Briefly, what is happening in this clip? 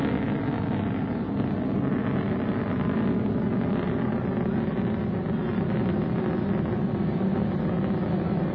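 Poseidon ballistic missile's solid-fuel rocket motor roaring in flight after launch.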